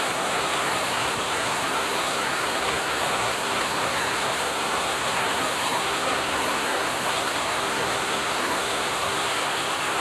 Tech Note : SP-TFB-2 binaural microphones → Sony PCM-M10, listen with headphones.
France métropolitaine, France